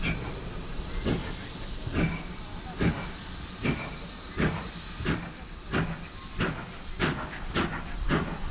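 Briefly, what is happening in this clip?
GWR Modified Hall 4-6-0 steam locomotive No. 7903 'Foremarke Hall' pulling away from a standstill.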